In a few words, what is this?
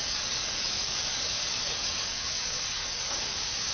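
compressed air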